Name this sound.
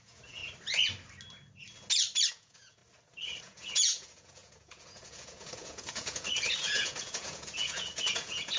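parakeet wings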